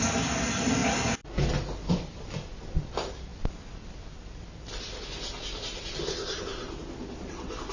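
A steady hiss for the first second and a half, then small clicks and taps as a toothpaste tube and toothbrush are handled, with one sharp click about three and a half seconds in. After that comes the soft scrubbing of a manual toothbrush on teeth.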